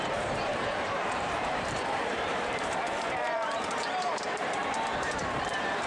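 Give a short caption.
Stadium crowd noise: many voices talking and calling out at once at a steady level, with a few louder shouts rising above the hubbub.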